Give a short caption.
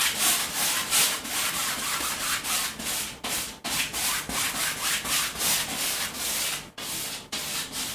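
Stiff-bristle paintbrush scrubbing paint onto a stretched canvas in rapid short strokes.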